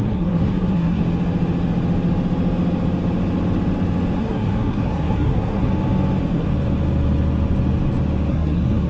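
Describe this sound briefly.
A 2005 MAN 18.280 HOCL-NL city bus heard on board while under way: its MAN D0836 LUH six-cylinder diesel pulls through the ZF 6HP502C automatic gearbox.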